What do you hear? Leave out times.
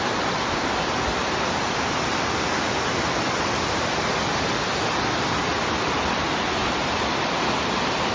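Fast mountain river rushing over a stony bed.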